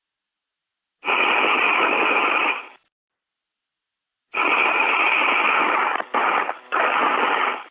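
A communications radio loop keying open twice, each time carrying a stretch of hiss and cabin noise without clear words, then cutting off abruptly. The sound is narrow and thin like a radio channel.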